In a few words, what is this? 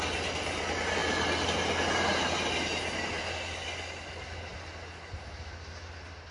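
train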